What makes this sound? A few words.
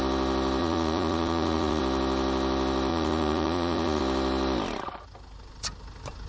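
air pump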